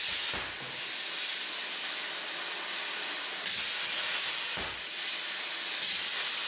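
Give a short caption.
Plasma cutter cutting slots in steel: a loud, steady hiss of the arc and air jet, broken by brief pauses with short sharp clicks as the cut stops and starts again.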